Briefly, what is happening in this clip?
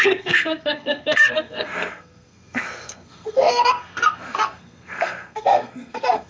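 Baby laughing hard: long runs of quick belly laughs and giggles, broken by short pauses for breath.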